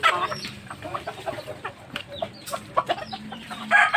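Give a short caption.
Roosters crowing several times.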